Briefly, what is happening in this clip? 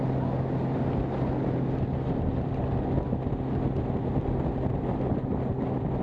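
Yamaha 115 four-stroke outboard motor running at a steady cruising speed, a constant hum that holds one pitch, over the rush of water and wind past the moving boat.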